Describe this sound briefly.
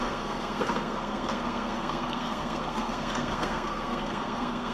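Water running steadily down a Gold Hog Multi Sluice's scrubber mat and spilling into its tub, with a faint steady hum underneath; the water is slowed by the sluice's low pitch of about five and a half degrees.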